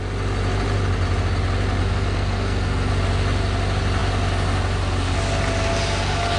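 PistenBully 400 snow groomer's diesel engine running steadily with a deep, pulsing rumble as the tracked machine comes on, pushing snow with its front blade. A faint whine rises in slightly near the end.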